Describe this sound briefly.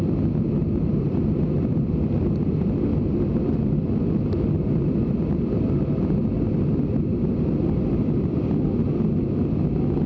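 Steady low rumble of jet engines and rushing airflow, heard inside the passenger cabin of a Citilink Airbus A320 climbing after takeoff.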